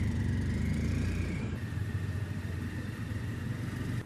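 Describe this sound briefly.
Motorcycle engine of a tricycle, heard from its sidecar, running hard with a wavering whine.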